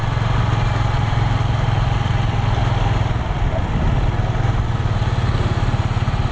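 Motorcycle engine running steadily at cruising speed, heard on board the moving bike as a constant low, rapidly pulsing drone with road and wind noise over it.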